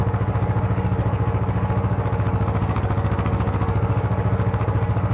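Ursus C-330's two-cylinder diesel engine running steadily with a fast, even beat, labouring under heavy load as the tractor pulls a three-furrow plough up a steep slope in second gear.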